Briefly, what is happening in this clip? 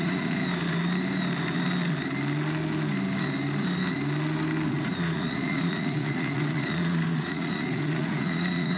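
Stihl FS90R string trimmer's 4-MIX four-stroke engine running under load as its spinning nylon line cuts through grass, with a steady high whine and an engine note that rises and falls as the line bites into the grass.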